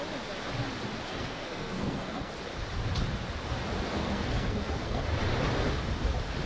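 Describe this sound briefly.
Sea waves washing and sloshing against rock cliffs, with wind rumbling on the microphone.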